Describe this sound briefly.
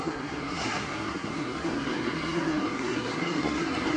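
Kenworth semi trucks' diesel engines running as the rigs move slowly through the lot, a loud, continuous rumble.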